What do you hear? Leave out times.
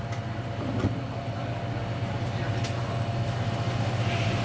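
Steady low machinery hum in a kitchen.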